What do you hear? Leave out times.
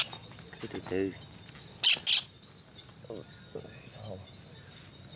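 A white-throated kingfisher caught in a ground snare gives loud, harsh distress calls in three quick pairs.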